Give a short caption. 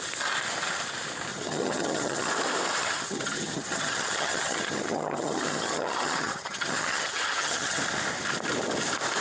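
Wind buffeting a handheld cell phone's microphone while skiing downhill, with skis scraping over packed snow.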